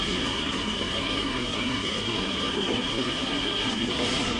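Steady background hum, a constant machine-like drone with a few fixed low tones and a faint hiss.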